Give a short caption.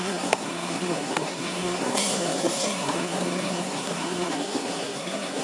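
Vehicle driving slowly over rough asphalt: steady road and tyre noise with a low engine hum, and scattered clicks and rattles from the vehicle.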